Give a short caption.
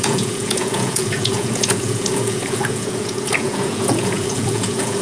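Pot of hot water holding chicken meatballs: faint water sounds with scattered light ticks and pops over a steady low hum.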